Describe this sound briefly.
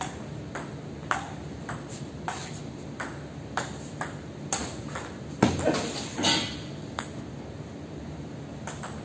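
Table tennis rallying.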